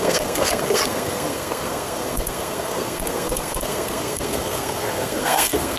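Paint being worked onto a canvas with thick oil paint: short soft scrapes in the first second and again near the end, and a run of sharp clicks in between.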